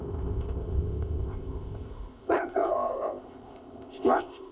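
Dog barking: a quick pair of barks about two and a half seconds in, the second one longer, then one more bark near the end, after a steady low drone fades out.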